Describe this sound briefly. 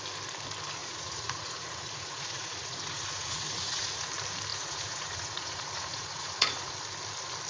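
Chicken, tomatoes and onion sizzling steadily in hot oil in a wok as a spatula stirs them.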